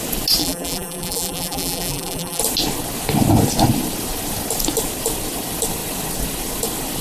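About a dozen irregularly spaced computer mouse clicks while the lighting software is being operated, several coming in a quick cluster about four and a half seconds in. A brief low-pitched sound comes about three and a half seconds in.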